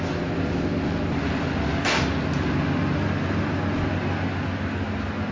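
Steady low rumble and hum of a passenger train carriage in motion, heard inside its toilet compartment, with a single sharp click about two seconds in.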